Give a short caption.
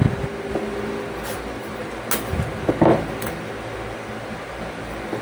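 Handling noise from fan wiring being twisted together by hand and moved against the plastic switch-regulator box on a tabletop: a few scattered small clicks and knocks.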